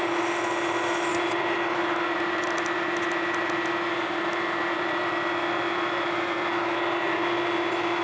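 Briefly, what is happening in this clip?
A vertical milling machine's spindle motor starts and runs steadily with a strong whine, with three brief high, scratchy bursts that fit a drill bit cutting through a thin metal disc.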